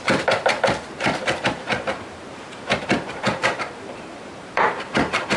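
Chef's knife chopping basil on a heavy polyethylene cutting board: runs of sharp knocks of the blade on the board, a few a second, with short pauses between runs.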